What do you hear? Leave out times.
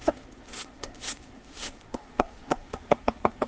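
Knife chopping fresh herbs and green onions on a wooden stump chopping block.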